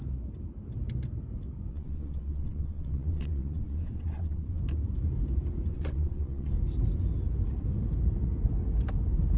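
Car driving, heard from inside the cabin: a steady low rumble of engine and tyres that grows gradually louder as the car gathers speed, with a few light clicks.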